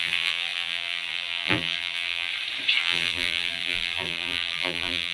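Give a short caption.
Chopped tomatoes and masala frying in oil in a karahi, a steady sizzle as the tomato masala cooks down. A wooden spatula stirs and knocks against the pan a few times.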